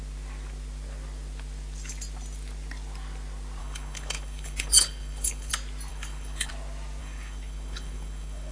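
A few small clicks and clinks from the tabernacle door and the altar vessels being handled, the loudest about four and a half seconds in, over a steady low mains hum.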